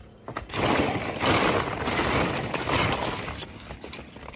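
A noisy clattering crash of hard objects, starting about half a second in and lasting about two and a half seconds, with scattered sharp clicks before and after.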